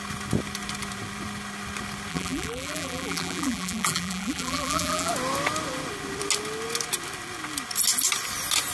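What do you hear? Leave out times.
Scattered knocks and clatters of pine framing boards being handled and fastened.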